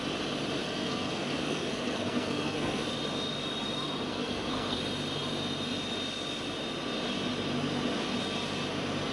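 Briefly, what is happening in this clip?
Twin-turbine AgustaWestland A109 helicopter running on the ground with its rotor turning before takeoff: a steady high turbine whine over continuous rotor and engine noise, growing slightly louder.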